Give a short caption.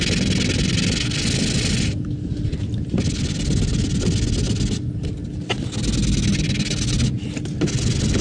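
A car's front bumper being sanded.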